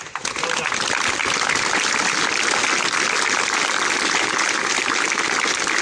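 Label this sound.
applause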